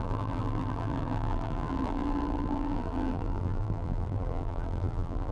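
Royal Enfield Himalayan's single-cylinder engine running steadily while the bike is ridden, its firing pulses even and unbroken.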